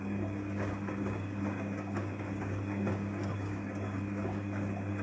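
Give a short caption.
Daewoo DWD-FT1013 front-loading washing machine turning its drum during the softener rinse.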